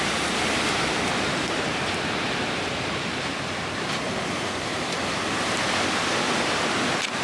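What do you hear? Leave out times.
Ocean surf washing onto a sandy beach in a steady rush, with wind rumbling on the microphone.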